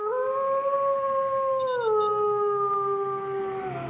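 A truck horn giving one long single-note blast. Its pitch steps up just after it starts, drops about two seconds in and then sags slowly as the air pressure falls.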